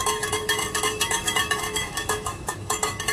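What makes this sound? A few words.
noisemaker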